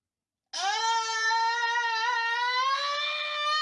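A man's single long, high-pitched scream, held on one note for about three seconds, rising a little in pitch near the end and cutting off suddenly.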